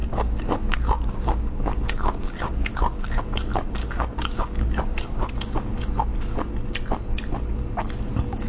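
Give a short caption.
Close-miked chewing and biting of slippery, chili-dressed slices: a rapid, unbroken run of sharp wet clicks and smacks from the mouth.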